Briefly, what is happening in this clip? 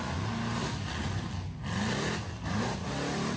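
Rock bouncer buggy's engine revving hard under load on a steep dirt hill climb, its pitch surging up and falling back again and again.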